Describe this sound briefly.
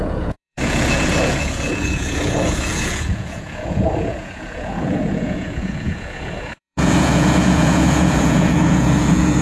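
Diesel engine of a tracked, remote-controlled hydraulic power pack running steadily, broken by three abrupt cuts between clips.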